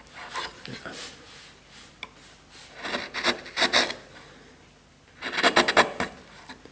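A sharp chisel paring wood by hand pressure, slicing thin shavings from the floor of a recess in a wooden block: three bouts of short crisp scraping strokes, the loudest about five and a half seconds in.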